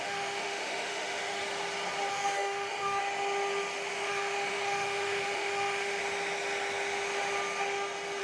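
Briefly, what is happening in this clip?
CNC router spindle running at a steady high whine while its carving bit cuts a relief into wood, with a continuous hiss of cutting over the tone.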